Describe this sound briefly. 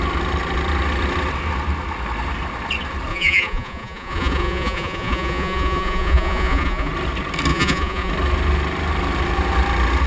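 Indoor go-kart engine running under the driver, its revs rising and falling through the corners, with a few brief high-pitched tyre squeals.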